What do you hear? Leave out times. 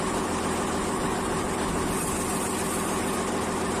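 Shipyard winch engine running steadily at an even pitch, driving the winch that hauls in the steel wire cable.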